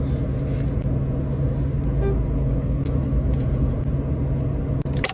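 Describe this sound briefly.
Steady low hum of a car idling, heard from inside the cabin. Foil wrapper crinkles now and then.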